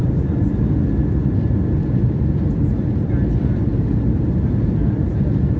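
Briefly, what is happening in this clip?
Cabin noise inside an airBaltic Airbus A220 rolling along the runway: a loud, steady low rumble from its Pratt & Whitney PW1500G geared turbofan engines and the wheels on the runway, with a faint steady whine above it.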